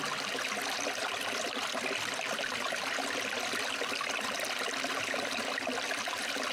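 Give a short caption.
Small stream running in little cascades over rocks and splashing steadily into a shallow pool.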